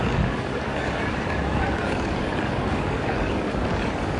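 Steady city street noise with a low wind rumble on the microphone.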